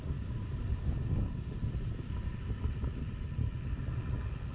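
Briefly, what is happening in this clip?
Mountain bike riding a trail: wind buffets the action camera's microphone and the tyres rumble over the ground, with a faint steady whine above it and a few louder knocks.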